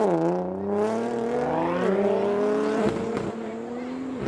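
Nissan GT-R R35's twin-turbo V6 accelerating hard away, its pitch climbing and dropping at a gear change just after the start and again about two seconds in, then growing fainter as the car pulls away.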